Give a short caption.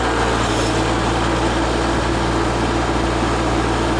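New Holland compact tractor's diesel engine running steadily, fading gradually as the tractor drives away.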